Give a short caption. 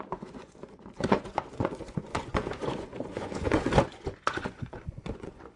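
Cardboard box and clear plastic blister tray of a toy train pack being worked apart by hand: irregular crinkling, rustling and scraping with scattered sharp clicks.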